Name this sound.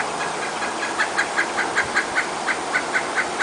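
woodpecker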